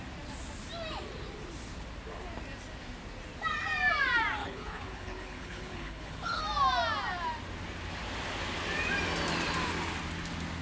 Old port, Corfu, Greece - Old Port Square - Πλατεία Παλαιού Λιμανιού
Children playing. Cars and motorbikes passing by. The square is surrounded by a parking and El. Venizelou Street.